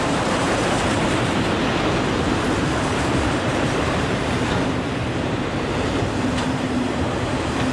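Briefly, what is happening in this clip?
Freight train of autorack cars rolling past close by: a steady roar of steel wheels on rail.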